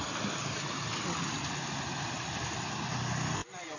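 Shallow river water rushing and churning over rocks close to the microphone, a steady rush that cuts off abruptly near the end.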